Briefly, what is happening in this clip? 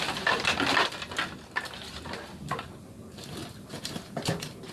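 Firewood and kindling being handled and pushed into a wood-fired hearth: scattered knocks and clicks.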